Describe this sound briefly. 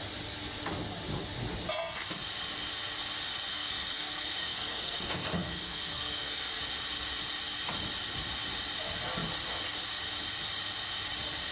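Extrusion blow molding machine running.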